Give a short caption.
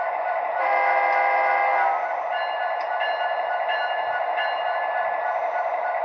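Diesel engine sound from a model SD90/43MAC locomotive's sound decoder, running steadily through a small tinny speaker.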